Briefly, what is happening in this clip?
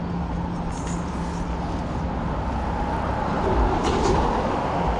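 Road traffic: motor vehicle engines running and passing.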